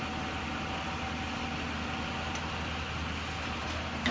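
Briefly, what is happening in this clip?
Diesel engine of a Hyundai crawler excavator rigged as a forestry log loader, running steadily under hydraulic load with a steady high whine over it while the boom and log grapple move.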